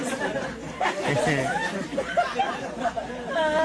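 A live audience's many voices chattering and laughing together, a crowd reaction to a joke.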